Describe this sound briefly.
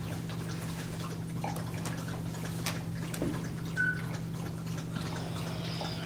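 Young puppies moving about on pee pads in a plastic puppy-pad tray: faint scattered clicks and rustles, with two brief high squeaks, over a steady low hum.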